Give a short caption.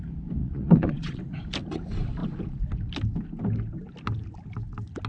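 Sea water lapping against a small wooden outrigger canoe.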